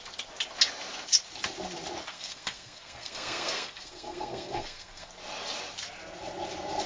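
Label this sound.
pig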